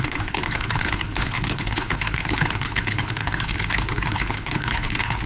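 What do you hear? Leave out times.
Very fast, continuous typing on a Wooting Two "Lekker" Edition keyboard with linear Hall-effect (magnetic) analog switches.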